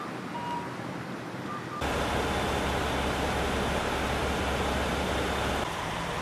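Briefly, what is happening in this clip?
Street and traffic ambience.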